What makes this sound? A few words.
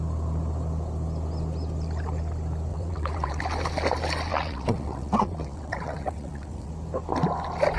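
fish splashing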